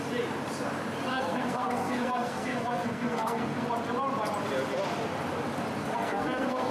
China Town
Gearge Street, men working, cars, people